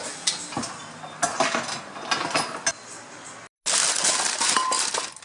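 Metal bike chain links clinking and clicking as a chain-breaker tool is worked, with sharp scattered clicks. After a sudden break about three and a half seconds in, a plastic bag crinkles loudly and metal spray-paint cans clink together inside it.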